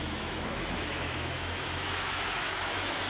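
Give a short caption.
Steady city street traffic noise: a continuous low rumble of passing vehicles under a broad hiss.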